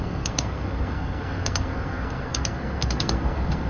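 Computer keyboard keys clicking in short, irregular groups of a few strokes, as someone types a search.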